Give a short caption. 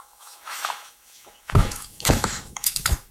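Close-up scuffing and crackling rustles with soft thumps as a kitten paws at a hand and the camera on a fabric blanket.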